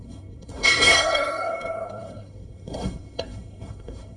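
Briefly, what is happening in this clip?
Broad beans with garlic and dill frying in a glazed clay gamaj pot: a steady sizzle while a wooden spoon stirs and scrapes through them.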